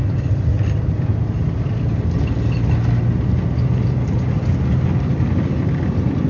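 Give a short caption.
Steady low engine and road rumble inside a moving motorhome's cab.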